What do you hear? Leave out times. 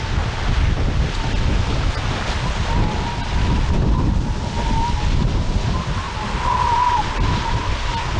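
Wind buffeting the microphone and water rushing past the hulls of an F18 racing catamaran sailing fast under spinnaker.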